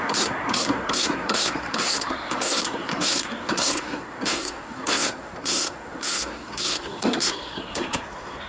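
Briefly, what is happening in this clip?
Ratchet spanner undoing a 10 mm bolt.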